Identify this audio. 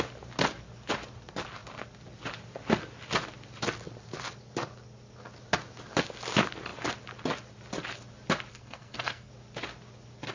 Better Boots Dirt Path:Driveway
8 minutes of Hard Sole Boots walking on Hard Packed dirt. Walking and Running at different speeds, Side to side and To and From The Mic. Some minor background noises
Boot-footsteps, Boots-Running, Boots-walking, Dirt-Road, Foley, Footsteps, Steps, Walk, Walking